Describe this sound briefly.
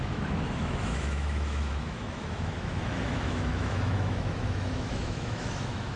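City street traffic.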